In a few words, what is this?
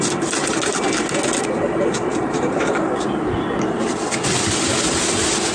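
spray bottle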